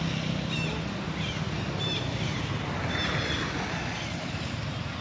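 A motor engine running steadily as a low rumble, with faint, short, high chirps scattered over it.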